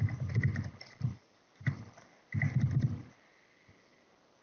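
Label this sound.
keyboard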